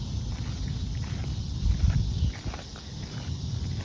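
Cicadas droning steadily in a high, even buzz. Underneath are a low rumble of wind on the microphone and the faint scuff of footsteps.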